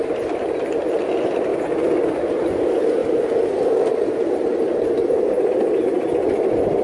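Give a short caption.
Ride-on miniature garden railway train running along its track: a steady rumble of the small wheels rolling on the rails, with faint clicks over the rail joints.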